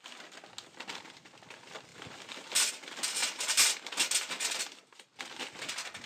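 Charcoal briquettes poured from a bag into a metal chimney starter, clattering and rattling against each other and the metal, with the bag rustling. The pouring is loudest about two and a half to three and a half seconds in.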